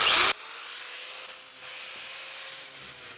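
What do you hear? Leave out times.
Angle grinder with a 36-grit flap disc grinding a steel pin, cleaning off weld burrs.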